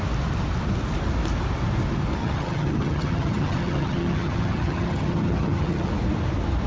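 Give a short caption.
Steady street noise: traffic from the road below the shrine steps, with a low rumble of wind on the microphone.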